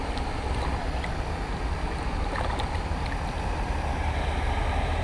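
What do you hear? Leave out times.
Steady low outdoor rumble.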